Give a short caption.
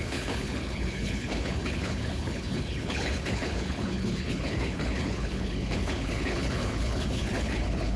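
Freight train of covered hopper cars rolling past at speed, wheels clacking over rail joints.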